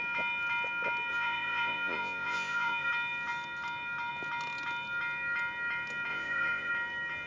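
Freight train of tank cars rolling through a level crossing, its wheels clicking over the rail joints, with a steady high ringing tone throughout.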